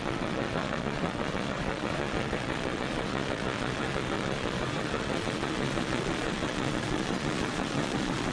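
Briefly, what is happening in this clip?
Western Maryland Scenic Railroad's 2-8-0 steam locomotive 734 working up a steep grade toward the listener, its exhaust chuffing in a fast steady beat with a hiss of steam. It grows slowly louder as it draws near.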